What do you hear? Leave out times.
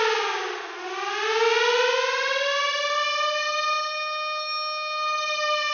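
Air-raid siren wailing.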